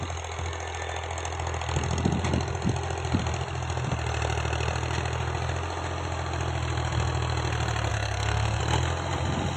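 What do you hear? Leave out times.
Fiat Al-Ghazi tractor's diesel engine running steadily as it pulls a chisel plough through the soil, growing louder as it draws nearer.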